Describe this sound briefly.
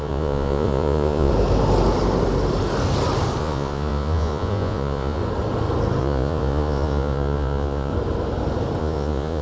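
Road traffic in slow, heavy congestion.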